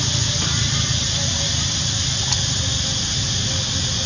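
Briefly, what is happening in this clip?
Steady, high-pitched drone of an insect chorus, unbroken throughout, over a low steady rumble.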